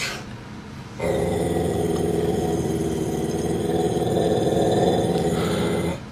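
Dog growling: one low, continuous growl lasting about five seconds, starting about a second in and stopping shortly before the end.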